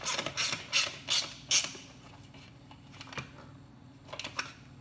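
Socket ratchet clicking as the seat's mounting bolt is tightened down, in quick strokes about four a second. The strokes stop about two seconds in, and a few scattered clicks follow.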